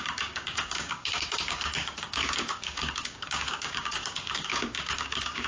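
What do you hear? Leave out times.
Fast, continuous typing on an MSI GK80 mechanical gaming keyboard with Cherry MX Red linear switches.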